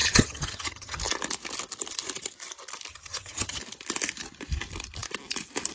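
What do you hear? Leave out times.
A 2020 Bowman baseball card pack's foil wrapper being torn open and crinkled by hand.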